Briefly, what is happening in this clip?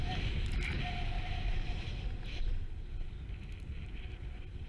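Snowboard sliding and carving down a snow slope, with wind rushing over the camera microphone.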